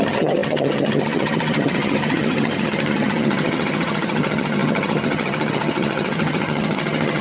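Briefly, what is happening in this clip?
A narrow wooden river boat's engine running steadily under way.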